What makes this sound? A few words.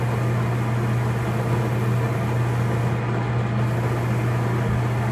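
finishing machine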